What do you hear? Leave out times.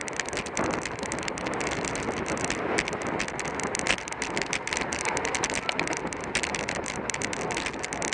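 Road bicycle ridden at race speed: a steady rush of wind on the microphone with tyre and road noise, dotted with frequent small clicks and rattles.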